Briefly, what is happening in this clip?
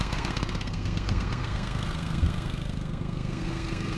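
An engine running steadily.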